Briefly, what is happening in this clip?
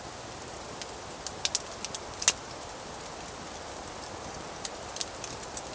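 Small spruce-wood campfire crackling faintly, with irregular sharp pops.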